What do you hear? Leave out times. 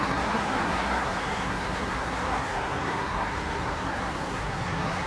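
Road traffic: cars driving past.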